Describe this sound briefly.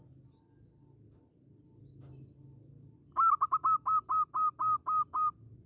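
Zebra dove (perkutut) calling.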